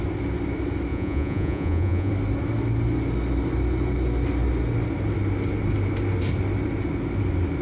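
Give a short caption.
Cabin ride noise of a Volvo B12BLE bus under way: the rear-mounted diesel engine drones low, its note shifting a few times as the bus changes speed, over road noise. A steady hum from the noisy air-conditioning runs underneath.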